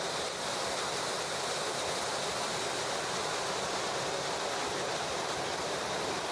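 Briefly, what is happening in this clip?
Thusfall waterfall on the Eger rushing steadily at full flow, a muddy torrent released through the weir's opened sluice, mixed with the rushing rapids of the swollen river below.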